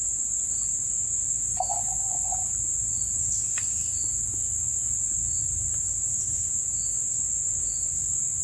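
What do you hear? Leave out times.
Steady, high-pitched insect chorus droning without a break.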